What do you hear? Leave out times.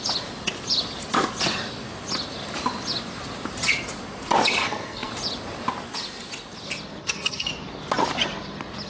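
Tennis racquet striking the ball in a rally on a hard court.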